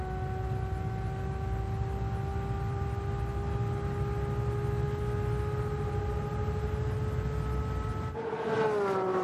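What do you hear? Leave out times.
Porsche 911 GT3 (992) naturally aspirated 4.0-litre flat-six running at high revs at full speed.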